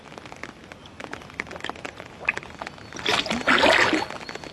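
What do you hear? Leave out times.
Carp feeding at the water's surface.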